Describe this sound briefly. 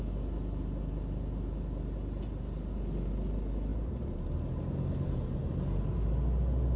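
Inside a Scania Citywide LFA articulated city bus under way.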